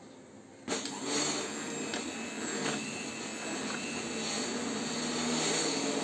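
Electric hand blender switched on about a second in and running steadily, its blade churning a pot of boiled lentils (masoor and yellow moong dal) to mash them smooth.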